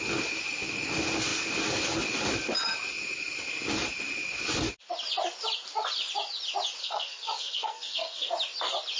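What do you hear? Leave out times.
Cloth and a plastic bag rustling and knocking as clothes are packed, over a steady high whine.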